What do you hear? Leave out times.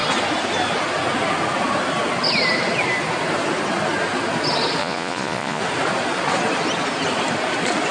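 Outdoor ambience.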